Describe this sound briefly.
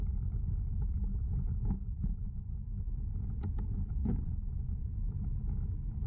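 Wind buffeting the microphone of a camera on a moving bicycle: a loud, steady low rumble mixed with tyre noise on the trail surface. Scattered sharp clicks and rattles from the bike and mount over bumps.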